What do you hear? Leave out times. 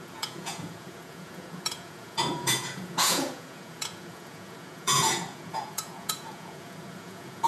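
Kitchen utensils clinking and tapping.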